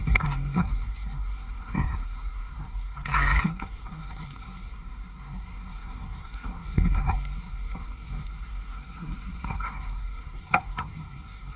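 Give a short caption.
Laser 4000 sailing dinghy's hull moving through light chop: a steady rush of water along the hull.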